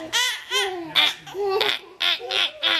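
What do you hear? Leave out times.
A toddler laughing in a string of short, high-pitched bursts.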